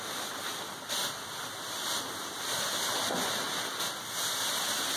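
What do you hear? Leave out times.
Soft rustling and shuffling of a toddler clambering over fabric sofa cushions, with a few short, sharper sounds.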